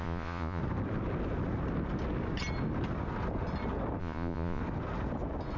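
Steady low rumble of the fishing boat's engine with wind buffeting the microphone, and a short clatter about two and a half seconds in.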